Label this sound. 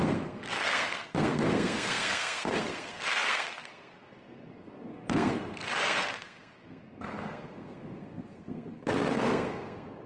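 fireworks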